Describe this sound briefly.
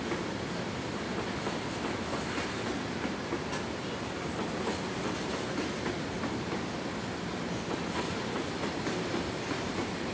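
Freight train of LPG tank cars rolling steadily past, steel wheels running on the rails.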